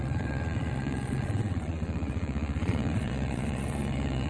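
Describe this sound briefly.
Snowmobile engine running steadily at low speed, a constant low hum with little change in pitch.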